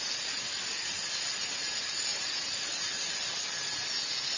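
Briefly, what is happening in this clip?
Angle grinder with a new 1 mm abrasive cut-off disc cutting through thin sheet steel: a steady, high-pitched grinding hiss.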